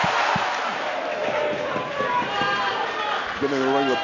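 Large arena crowd cheering, dying down after about a second and a half, with a few dull low thumps near the start. A man's voice comes in toward the end.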